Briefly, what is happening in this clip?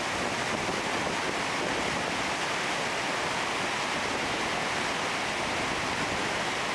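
Waterfall and the fast river rapids below it, rushing over rocks in a loud, steady roar of water.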